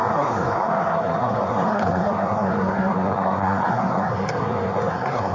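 Steady mechanical hum with a constant low drone, broken by two faint clicks, one about one and a half seconds in and one about four seconds in.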